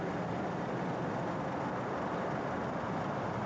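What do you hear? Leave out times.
Steady, even rumble of distant vehicles, with a faint low hum underneath.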